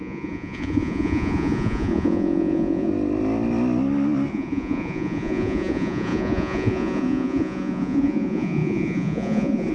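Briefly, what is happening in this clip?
Several motocross bike engines racing, overlapping, each revving up and dropping back over and over as riders accelerate and shift.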